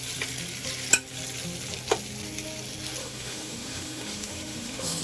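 Marinated mutton chunks sizzling as they shallow-fry in hot oil in a pan and are stirred, with two sharp clicks about a second in and again a second later.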